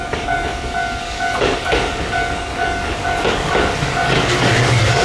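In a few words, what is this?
level crossing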